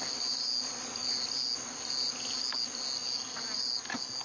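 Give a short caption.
Insects singing outdoors: a steady, high-pitched shrill that pulses in loudness.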